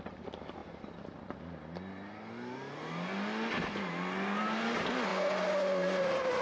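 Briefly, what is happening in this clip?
Mitsubishi Lancer Evo VI's turbocharged four-cylinder accelerating hard out of a slide, the revs climbing and dropping through several gear changes, loudest as the car passes at high revs.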